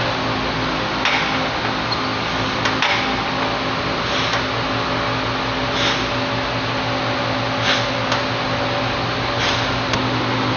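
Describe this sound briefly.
A cable pulldown machine in use.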